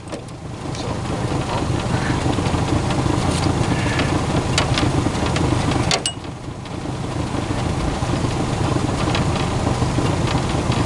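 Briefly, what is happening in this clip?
Small outboard motor idling steadily, with a few sharp clicks and knocks from handling the catch and gear in an aluminum boat.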